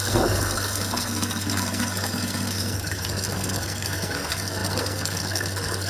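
An electric kitchen machine's motor running with a steady low hum, with mechanical rattling and clatter over it.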